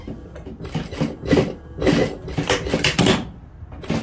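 Sewing machine stitching in short, stop-start bursts as a seam is sewn along a trouser waistband.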